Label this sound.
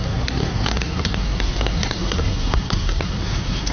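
rain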